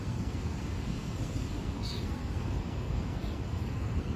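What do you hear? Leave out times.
New York City subway train approaching an elevated station, a steady low rumble with a few faint, short high squeaks.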